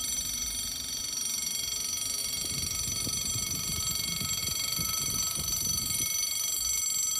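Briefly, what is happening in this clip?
French level crossing warning bell sounding a steady, high ringing alarm while the barriers lower.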